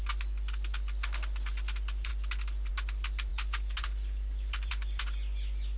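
Typing on a computer keyboard: a quick, irregular run of key clicks, over a steady low electrical hum.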